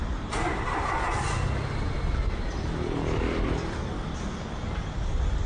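Street traffic: vehicle engines running with a steady low rumble, and a louder engine sound that starts suddenly about half a second in and fades over the next second.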